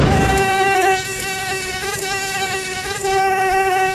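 Mosquito wings buzzing: a steady whine that wavers slightly in pitch. It starts just after a loud, brief rush of noise at the very beginning.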